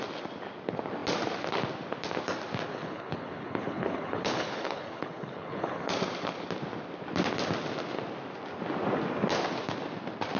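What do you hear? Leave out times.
Many fireworks and firecrackers going off.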